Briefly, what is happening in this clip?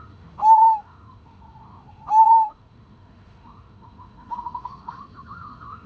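Caged zebra dove (Sumbawa perkutut) cooing.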